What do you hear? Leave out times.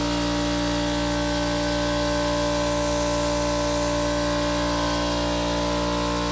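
Air compressor running steadily under the hiss of a gravity-feed paint spray gun laying a first coat of paint on a car's hood.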